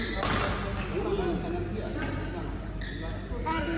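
Badminton racket striking the shuttlecock once with a sharp crack about half a second in, an overhead shot, echoing in a large sports hall, with voices around it.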